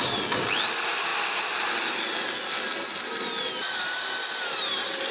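Power drill boring into a rusty metal plate with a cylindrical cutting bit. It makes a steady grinding noise with high squeals that slide down and up in pitch as the bit cuts.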